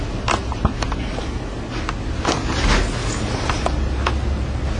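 Handling noise from a handheld camera moving close along a wall: scattered light clicks and soft rustles over a low steady room hum.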